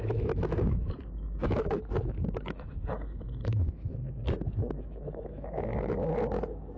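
Muffled underwater sound picked up by a submerged camera: a steady low rumble of moving water with irregular clicks and knocks.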